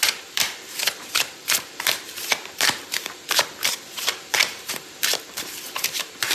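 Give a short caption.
A deck of oracle cards being shuffled by hand.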